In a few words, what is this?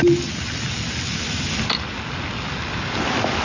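frying pan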